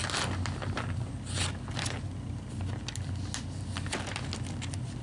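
A clear plastic zip-top bag of soft plastic fishing lures being handled and closed: scattered crinkles, clicks and rustles of the plastic, over a steady low hum.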